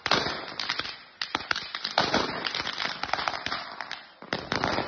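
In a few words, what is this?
firecrackers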